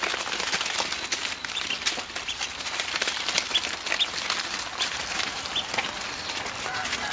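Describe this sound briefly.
A brood of Muscovy ducklings peeping, many short high chirps overlapping without a break.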